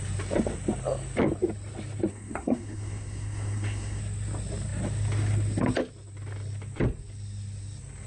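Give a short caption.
Irregular sharp clicks and knocks of plastic engine-bay parts (air filter housing and cowl trim) being handled, about a dozen strikes, over a steady low hum.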